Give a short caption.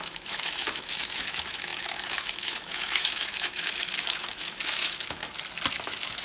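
Sheets of paper lining a roasting pan crinkling and rustling continuously as hands work them loose from under a soft slab of taffy, with scattered sharp crackles.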